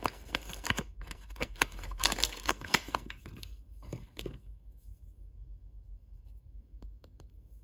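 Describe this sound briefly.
Paper soap wrappers being torn open and unfolded by hand, crinkling and rustling in busy bursts.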